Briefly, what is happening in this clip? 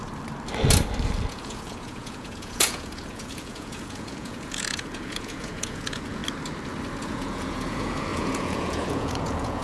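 Bicycle riding: about nine sharp clicks and knocks from the bike's parts over a steady rush of road noise.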